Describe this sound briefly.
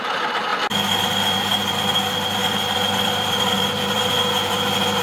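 Metal lathe running, a cutting tool turning down a steel axle bar to form the wheel journal.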